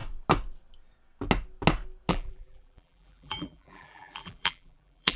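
Sharp metal knocks and clinks, about nine in all, as a putty knife is driven into the cover seam of a worm gearbox housing to break it open, with a short scraping rub between the knocks a little past the middle.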